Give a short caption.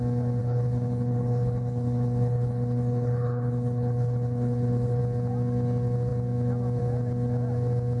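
Cabin noise inside a McDonnell Douglas MD-83 in flight: the loud, steady drone of its rear-mounted Pratt & Whitney JT8D turbofans, a low hum with a slow, regular beat running through it.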